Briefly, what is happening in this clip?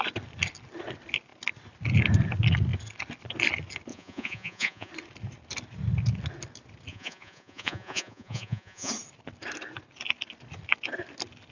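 Carrera Hellcat mountain bike rattling over a rough trail.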